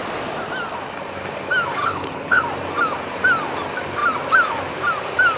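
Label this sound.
gull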